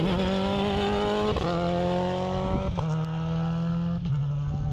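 Subaru Impreza rally car's turbocharged flat-four engine accelerating hard. It climbs in pitch through three quick upshifts, each about a second and a half apart.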